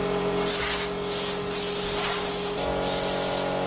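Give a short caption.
Compressed-air blow gun hissing in repeated blasts, blowing sand and dried mud out of a vehicle chassis, over a steady machine hum.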